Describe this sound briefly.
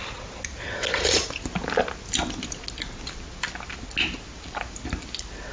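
Close-miked chewing of spicy ramen noodle soup, soft and wet, broken by scattered short clicks, with a wooden spoon working in the pot of broth.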